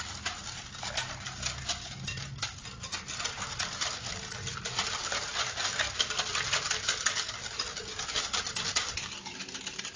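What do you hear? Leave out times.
Wire whisk beating a thin cake batter in a glass bowl, its metal wires clinking rapidly against the glass.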